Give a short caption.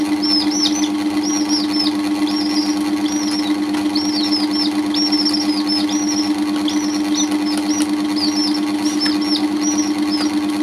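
Young chicks peeping: many short, high chirps that drop in pitch, scattered over a loud steady machine hum.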